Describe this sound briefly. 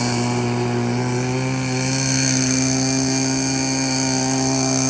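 Twin-cylinder engine of a radio-controlled model airplane running steadily as the plane taxis away over grass, its sound slowly fading with distance.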